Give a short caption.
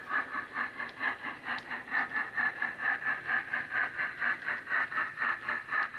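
Wheeltappers DCC sound decoder playing the steam exhaust of a Bachmann 3F model locomotive through a bass-enhanced speaker: rhythmic chuffs that fade away.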